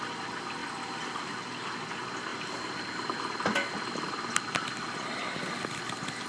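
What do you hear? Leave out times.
Aquarium water circulating with a steady rushing hiss and a faint steady high whine, as an EcoTech VorTech MP40w propeller pump runs on the tank.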